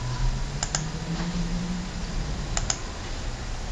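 Computer mouse button double-clicked twice, two quick clicks about a second in and two more near the three-second mark, over a faint low hum.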